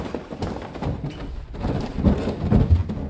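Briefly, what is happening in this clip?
Irregular heavy thumps, knocks and shuffling footsteps on wooden stairs as a limp body is hauled down into a cellar.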